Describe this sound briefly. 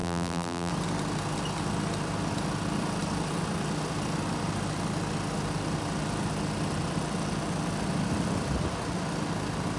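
An engine running steadily at one constant speed, a low hum with no change in pitch throughout.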